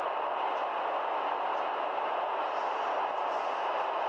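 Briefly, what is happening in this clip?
Steady static hiss from a Grundig G4000A shortwave receiver tuned to 27.820 MHz in the 11-metre CB band, heard in a gap between transmissions while no station is on the air.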